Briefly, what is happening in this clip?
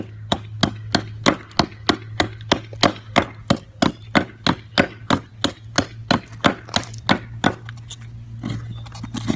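Hatchet chopping a wooden spoon blank of century-old fence-post wood, held against a wooden board.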